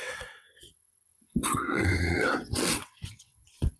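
A man burps once, a low throaty sound lasting about a second, then breathes out sharply; the superhot Dragon's Breath chilli is repeating on him.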